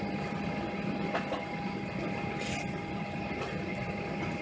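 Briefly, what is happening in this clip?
Steady cabin hum of a Boeing 737-800's air-conditioning and ventilation while parked.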